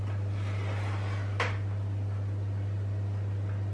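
Knife blade scraping along the inside of a metal baking tray, working a cake loose from the ungreased tin, with one sharper scrape about one and a half seconds in. A steady low hum sits underneath.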